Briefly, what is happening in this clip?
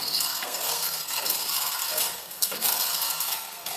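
Hand chain of a manual chain hoist rattling and clinking steadily as it is pulled hand over hand, hoisting a heavy load.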